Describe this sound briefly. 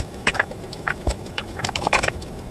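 Wooden jigsaw puzzle pieces being picked up, shuffled and set down on a cork board: many light, irregular clicks and taps with some scraping as pieces slide.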